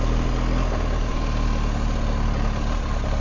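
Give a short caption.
BMW R 1250 GS boxer-twin engine running steadily at low road speed while riding over a cobbled paving-block road, with the low rumble of the ride.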